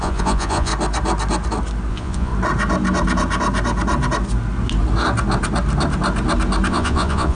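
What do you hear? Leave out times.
A coin scratching the scratch-off coating from a paper scratch card.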